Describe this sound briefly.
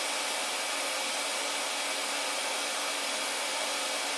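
Steady blower noise throughout.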